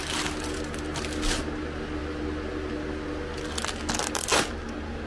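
Plastic marshmallow bag crinkling and being torn open, with the loudest rustles about four seconds in, over a steady hum from a room fan.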